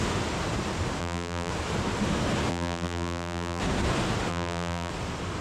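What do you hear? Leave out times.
Small waves breaking and washing up a sandy shore, foaming against rocks.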